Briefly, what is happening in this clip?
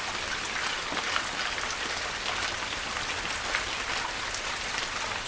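A mailer envelope and bubble wrap being handled and opened by hand, a continuous crinkling and crackling of many small ticks over a low rumble.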